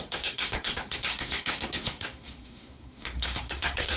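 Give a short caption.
A deck of oracle cards being shuffled by hand: rapid runs of light card-on-card clicking in three spells, with short pauses between them.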